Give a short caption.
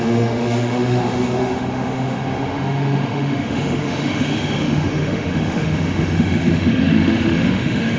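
Passenger coaches of a departing Intercity train rolling past, with their wheels clattering over the rails more and more densely as the train gathers speed, and a thin high squeal from the wheels.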